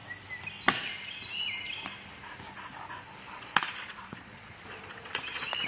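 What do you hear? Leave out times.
Hockey stick slap shots.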